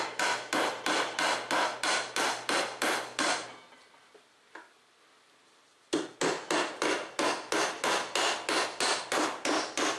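Hammer driving nails into a 2x4 board: two runs of quick, steady blows, roughly three a second, with a pause of about two seconds between them.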